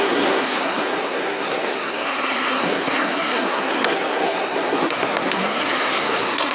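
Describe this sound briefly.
Small sea waves washing steadily on the shore.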